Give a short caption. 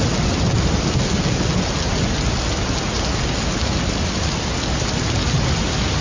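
Steady heavy rain with low rolls of thunder.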